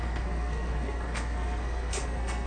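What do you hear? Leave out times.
Close-up eating sounds: chewing on braised chicken.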